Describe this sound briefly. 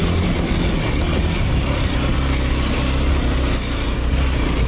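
Hero Xpulse 200's single-cylinder engine pulling the motorcycle up a rough off-road climb, its revs rising and dropping with throttle and gear changes, with wind and ride noise over it.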